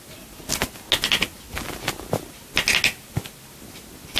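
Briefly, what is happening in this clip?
Scattered small clicks, some in quick clusters, from the button on the Yeelight light strip's inline controller being pressed, switching the LED strip on and off.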